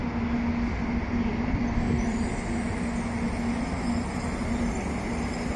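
N700A Shinkansen train rolling slowly into the station platform: a steady rushing rumble of the moving train with a steady low hum under it.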